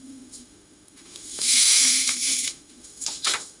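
Small plastic bags of diamond-painting drills crinkling as they are handled: one rustle of about a second in the middle, then a couple of light clicks.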